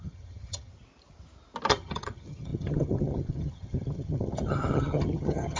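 Small metal clicks and rattling as a steel ring-type lynch pin is worked by hand into a pin hole in a Land Rover's rear bracket: a few sharp clicks in the first half, then steady rattling and scraping from about halfway.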